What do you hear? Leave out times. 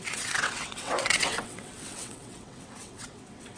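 A black plastic sushi-roll mold being handled: a few faint clicks.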